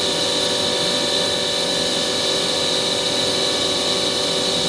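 Mazak Quick Turn 200MS CNC lathe's sub-spindle spinning at a steady speed with no cut, a steady mechanical whine made of several held tones.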